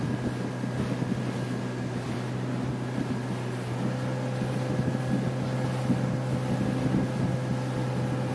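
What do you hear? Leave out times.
Outboard motor of a rigid inflatable boat running at speed: a steady drone mixed with rushing water and wind noise on the microphone.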